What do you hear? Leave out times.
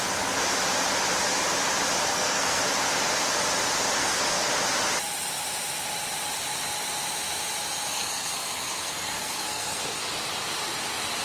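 Homemade gas-turbine jet engine running at full power: a loud, steady rush of noise with faint high whining tones. Its character changes abruptly several times.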